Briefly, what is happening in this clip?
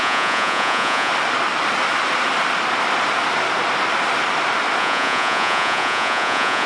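Heavy rain pouring down in a storm, a loud, steady, even hiss.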